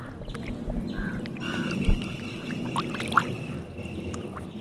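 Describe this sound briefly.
Water splashing and swishing as a hand moves through shallow river water, with crows cawing repeatedly in the background.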